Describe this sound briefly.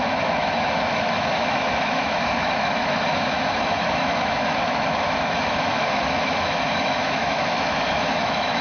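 Turbofan engines of a four-engine wide-body jet airliner running steadily, a loud rush with a high whine held at one pitch.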